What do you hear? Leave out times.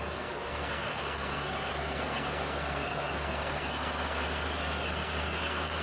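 A vehicle engine running with a steady low hum, under a hiss of road noise, heard from inside the cab.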